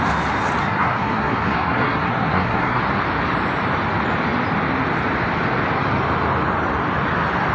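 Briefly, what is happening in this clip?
Steady wash of road noise from heavy traffic on a multi-lane highway interchange far below, an even hum with no single vehicle standing out.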